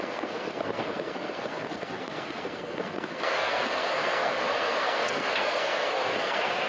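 Strong wind rushing over the microphone together with the steady wash of breaking surf. The rush steps up suddenly about halfway through and stays louder.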